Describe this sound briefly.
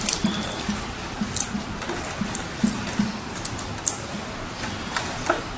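Hands rubbing spice paste into raw chicken leg pieces in a bowl.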